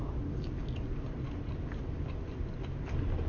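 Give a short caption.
A person chewing and biting food from a bento lunch, with many small sharp clicks and smacks from mouth and chopsticks. Under it runs a steady low rumble of typhoon wind outside.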